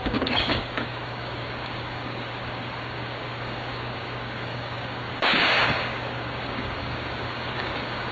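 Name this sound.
pellet gun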